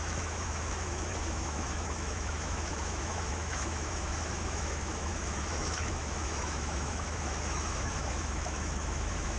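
Shallow creek water trickling over stones, a steady watery hiss, with a few faint clicks.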